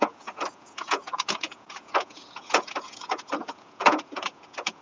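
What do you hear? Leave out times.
A long spoon scraping and stirring inside a freeze-dried meal pouch, with the pouch crinkling.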